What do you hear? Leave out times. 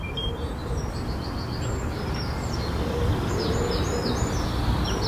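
Birdsong.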